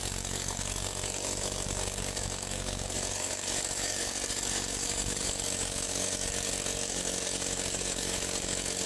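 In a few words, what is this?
rotary hammer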